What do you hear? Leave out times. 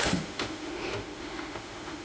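A 1937 Torpedo 15 portable typewriter's carriage mechanism being worked by hand, giving short bursts of rapid metallic ratcheting clicks.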